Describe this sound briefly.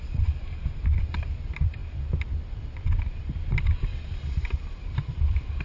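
Wind rumbling on the microphone.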